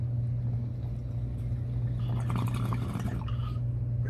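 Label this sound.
bong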